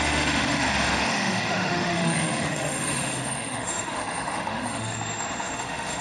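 Rear-loader garbage truck's diesel engine running, a steady rumble with a deep hum that drops away about a second in.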